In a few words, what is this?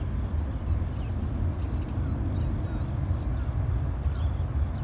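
jet airliner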